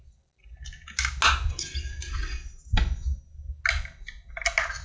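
Handling clicks of small plastic gadgets as a USB cable is fitted to a camera-battery charger and power bank: a handful of separate sharp clicks with soft rustling between them.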